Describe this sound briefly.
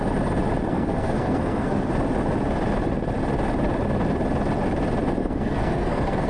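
Helicopter engine and rotor in steady flight, heard from inside the cabin: a loud, even drone with a steady high whine running over it.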